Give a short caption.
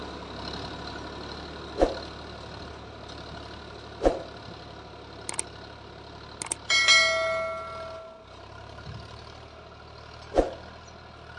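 Sonalika tractor's diesel engine running steadily as it pulls a tined seed drill through soil.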